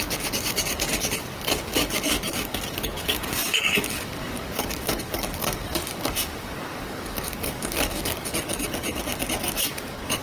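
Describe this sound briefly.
Pointed metal scribe scratching along a pencil line on a thin sheet of obeche softwood, lightly scoring the outline in many short strokes.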